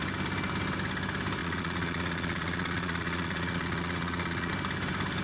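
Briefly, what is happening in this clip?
Single-cylinder horizontal diesel engine running steadily, driving a pump that circulates drilling mud for well drilling.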